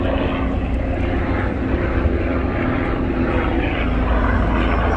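Steady drone of an aircraft engine: a low rumble with faint steady engine tones.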